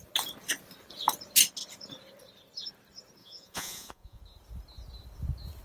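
Metal cocktail shaker and strainer clinking a few times, then a frothy egg-white whisky sour-style cocktail being poured from the shaker into a coupe glass from about five seconds in. Birds chirp faintly.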